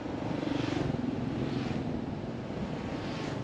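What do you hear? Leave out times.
A car driving along a road: steady tyre and wind noise.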